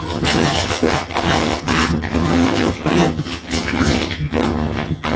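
Rummaging: steady irregular rustling and clattering as cloth, plastic and dishes on a cluttered kitchen counter are shoved about and picked up.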